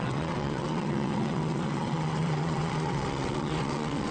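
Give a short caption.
A pack of late model stock cars running together on a short oval, their engines a steady, loud drone that rises and falls a little in pitch as they circle.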